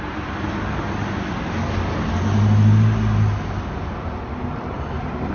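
A motor vehicle passing on the street, its engine hum rising to its loudest about two and a half seconds in and then fading, over steady traffic noise.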